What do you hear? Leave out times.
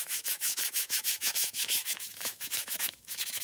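Wooden sickle handle being sanded by hand, abrasive rubbing in rapid back-and-forth strokes.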